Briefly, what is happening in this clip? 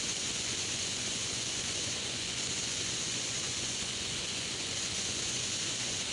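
Steady rush of wind and engine noise from a Grob G109 motorglider in powered flight, heard through a camera mounted on its wing, with the hiss swelling and easing from time to time.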